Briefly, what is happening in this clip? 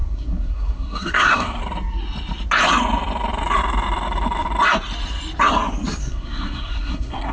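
Shiba Inus growling at each other, with about six short, loud snarls, over a steady low hum.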